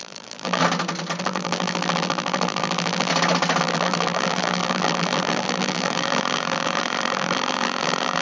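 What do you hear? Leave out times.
Workshop tools on wooden handle stock.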